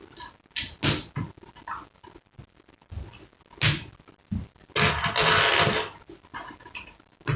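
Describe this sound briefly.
K'nex plastic rods and connectors clicking as they are snapped together by hand.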